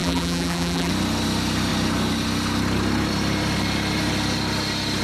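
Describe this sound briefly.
Small gasoline engine on a wheeled ice saw running steadily, driving a large circular blade that cuts a groove through lake ice to harvest ice blocks.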